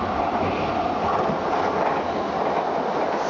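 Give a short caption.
FS Class E.464 electric locomotive and its coaches passing slowly along the platform, with a loud steady low rumble and hum.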